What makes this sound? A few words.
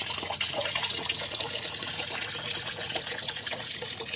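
running water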